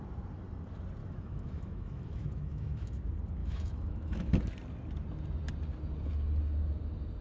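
A single sharp click about four seconds in as the driver's door of a Lexus LS sedan is unlatched and swung open, over a steady low rumble that swells briefly near the end.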